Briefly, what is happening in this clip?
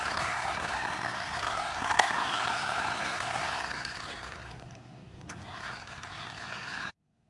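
Toy remote-control semi truck's small electric motor and plastic gears whirring as it drives over concrete.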